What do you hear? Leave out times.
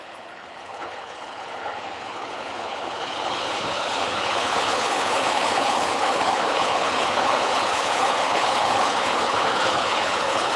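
Seibu 30000 series electric commuter train passing close by.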